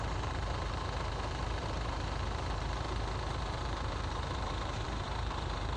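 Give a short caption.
A Scania OmniLink CL94UB city bus's diesel engine runs steadily at low revs, a constant even drone with traffic noise around it.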